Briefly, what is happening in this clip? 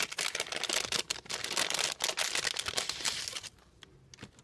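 Translucent paper envelope crinkling and rustling as it is carefully opened and the paper die-cut ephemera pieces are slid out.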